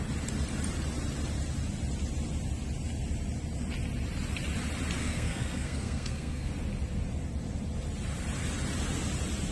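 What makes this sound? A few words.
sea waves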